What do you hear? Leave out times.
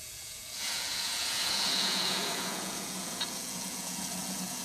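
Steady hiss with a faint steady whine from a 7.5-inch gauge live steam locomotive being fired up. The sound changes abruptly several times.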